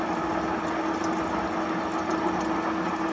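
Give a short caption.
Gear hob cutting a spur gear on a 1927 Ohio universal milling machine, with coolant flowing over the cut.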